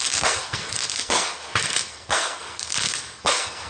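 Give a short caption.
Fireworks going off in a string of sharp bangs.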